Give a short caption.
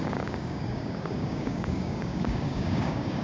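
Wind buffeting the microphone over the steady wash of ocean surf breaking on the beach, with a few faint clicks.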